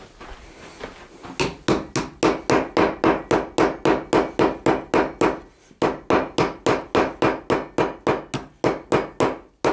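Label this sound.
hammer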